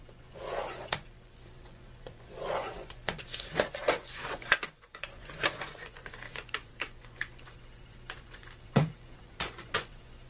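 A scoring stylus drawn along a scoring board's groove through thick cardstock, in two rubbing strokes. Then the stiff sheet is lifted and handled with papery scrapes and clicks, and there is a single knock about eight and a half seconds in.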